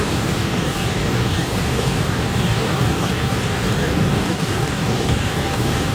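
A car driving, heard from inside the cabin: a steady low rumble of engine and tyres on a flooded road, with a constant hiss over it.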